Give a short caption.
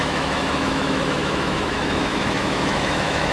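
Fire truck engine idling steadily.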